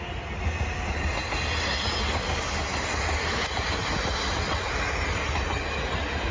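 KiHa 37 diesel railcars passing close by: a loud, steady rumble of engines and wheels running on the rails.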